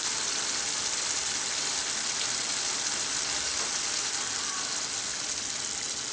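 Chicken liver and gizzard gravy simmering in a pan: a steady bubbling, sizzling hiss, slightly quieter near the end.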